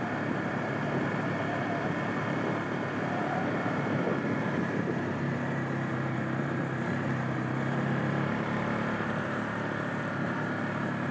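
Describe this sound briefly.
ATV engines running steadily at riding speed, the engine note shifting a little now and then.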